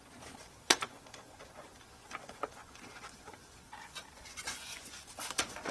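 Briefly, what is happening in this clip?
Irregular light clicks, knocks and rustling of a person shifting about and handling parts under a partly dismantled truck dashboard.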